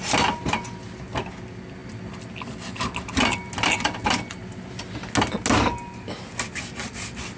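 Chef's knife cutting crosswise through a whole milkfish onto a plastic cutting board: a string of irregular knocks as the blade hits the board, the loudest about three-quarters of the way in.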